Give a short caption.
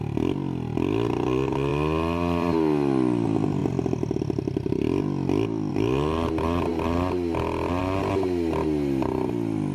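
Turbocharged Loncin pitbike single-cylinder four-stroke engine being revved up and down several times.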